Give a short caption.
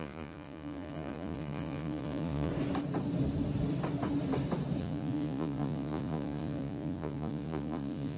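Sydney Trains electric train running past, with a steady hum and clusters of clicks from wheels crossing rail joints.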